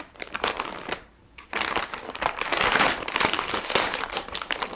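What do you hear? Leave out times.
Crinkling and rustling of plastic food packaging being handled: a large foil-lined plastic bag is opened and the plastic-wrapped packs and sachets inside are pulled out.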